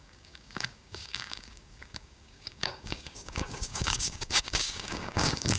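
Thick slime with small beads mixed into it, squeezed and kneaded by hand close to a phone microphone. First come a few sharp, separate pops about a second apart; then, from about halfway, a dense run of wet crackling and squelching that is loudest near the end.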